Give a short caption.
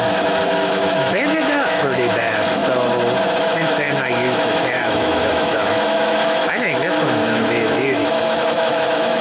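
High-speed spindle on a Grizzly G0705 mill engraving a metal medallion: a steady, multi-tone whine from the spindle, with shifting, gliding whirs from the machine's axis motion as the cutter traces the design.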